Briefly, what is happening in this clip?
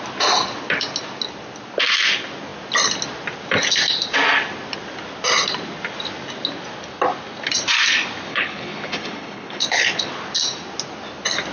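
Steel spoon stirring soaked flattened rice (poha) in a plastic bowl.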